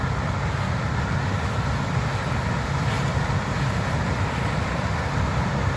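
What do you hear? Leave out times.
A combine harvester and a tractor pulling a grain cart running steadily side by side while the combine unloads corn into the cart on the go.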